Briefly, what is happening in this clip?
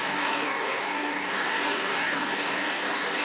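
A TTC-1200 tape casting machine's drive running steadily while it casts a ceramic film: a continuous mechanical drone with a steady hum and a higher whine, whose tone shifts slightly a few times.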